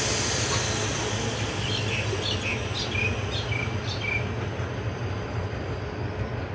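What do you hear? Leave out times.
Diesel locomotive of a standing passenger train running at idle with a pulsing low hum.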